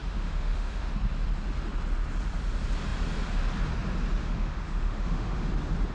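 Wind buffeting the microphone in a steady low rumble, with the wash of surf behind it.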